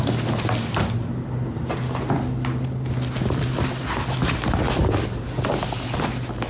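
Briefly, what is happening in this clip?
Rustling and crinkling as a nonwoven reusable shopping bag is handled on a plastic tablecloth and wiped down with a cloth.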